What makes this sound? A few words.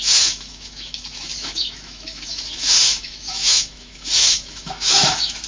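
broom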